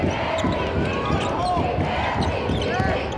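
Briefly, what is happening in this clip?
Basketball game sound: sneakers squeaking on the hardwood court and the ball bouncing, over the noise of the arena crowd.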